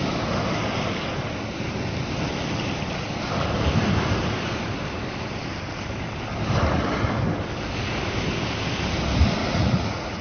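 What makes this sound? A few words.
sea waves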